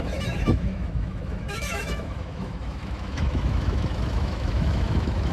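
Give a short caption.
Heavy truck's engine running with a steady low rumble while driving.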